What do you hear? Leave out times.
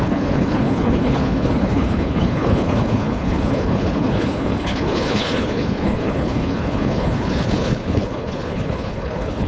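Freight boxcars rolling past close by: a steady rumble of steel wheels on the rails.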